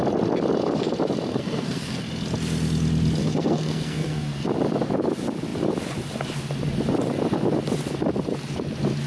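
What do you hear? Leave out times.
Wind buffeting the microphone in repeated gusts, over the low, steady hum of a GAZelle van's engine as it drives across the grass.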